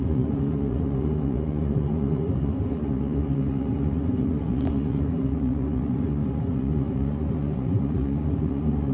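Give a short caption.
Cabin noise inside a Bombardier CRJ-700 regional jet in its climb: a steady rumble of airflow and the rear-mounted turbofan engines, with a steady drone of two hum tones over it.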